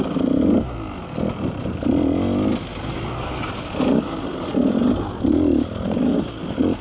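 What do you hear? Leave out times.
KTM 150 XC-W two-stroke single-cylinder dirt bike engine on a slow, technical trail, the throttle opened in many short bursts between off-throttle moments.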